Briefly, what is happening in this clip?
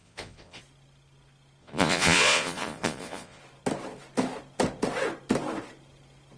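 Laundry being handled close by: irregular bursts of rustling and knocking in several clusters.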